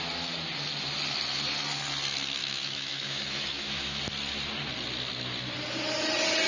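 A motor vehicle engine running steadily, rising in pitch near the end.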